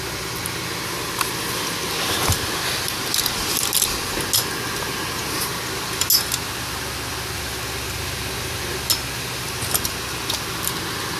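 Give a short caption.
Diecast scale models being handled by hand.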